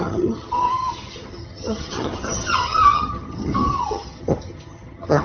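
Puppy whining for attention in a string of short, high cries that slide up and down in pitch. Two sharp knocks sound near the end.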